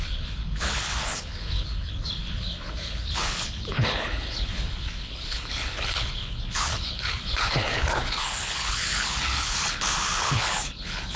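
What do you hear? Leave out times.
Aerosol spray-paint can spraying in many short hissing bursts with gaps between, as outline strokes are sprayed onto a wall.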